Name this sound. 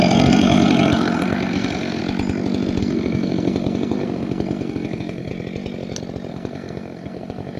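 chainsaw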